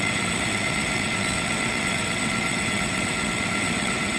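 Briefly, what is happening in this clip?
Steady drone of running machinery: an even hum with several held tones over a rushing noise, unchanging throughout.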